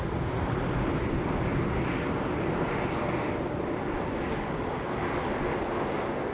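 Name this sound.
jet airliner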